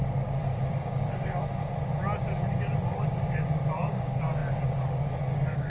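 A Subaru WRX's flat-four engine idling steadily while the car sits stationary, with faint voices in the background.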